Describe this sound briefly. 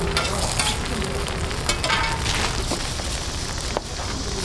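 Toast and egg frying on a street-stall griddle: a steady sizzle, with a few short sharp clicks scattered through it.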